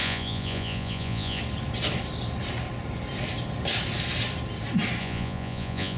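A few sharp metal clicks and taps from hand work on an engine's bolt hardware, with small birds chirping faintly in the background.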